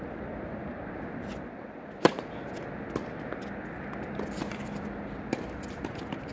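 Tennis serve: one sharp pop of racket strings striking the ball about two seconds in, followed by fainter pops and taps of the ball being hit back and bouncing on the hard court over a steady background hiss.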